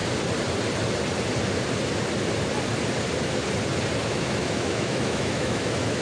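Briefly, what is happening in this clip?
Waterfall and shallow river cascade: fast water rushing and splashing over rocks, a steady, even rush.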